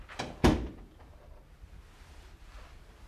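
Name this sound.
door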